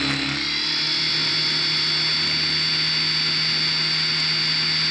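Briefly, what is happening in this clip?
Align T-Rex 600 Pro RC helicopter's motor and rotor heard from the airframe, a steady high whine over a low hum.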